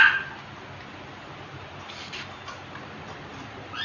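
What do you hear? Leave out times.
Pitbull puppies yipping in short, high-pitched yelps.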